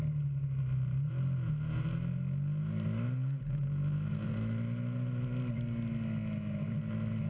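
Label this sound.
motorcycle engine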